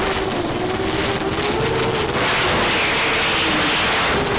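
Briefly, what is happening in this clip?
Electric motor and propeller of an FPV model plane, picked up by its onboard camera microphone.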